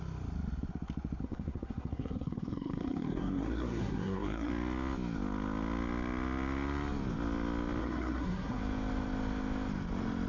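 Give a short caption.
Yamaha WR250R's 250 cc single-cylinder engine under way, heard from the rider's seat.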